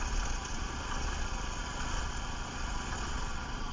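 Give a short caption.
Small gas engine of a walk-behind airless paint striper running steadily.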